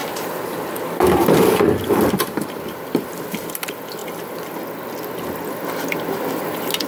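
Light knocks and rattles on a boat deck, a short cluster about a second in and a single sharp tap about two and a half seconds in, over faint steady background noise.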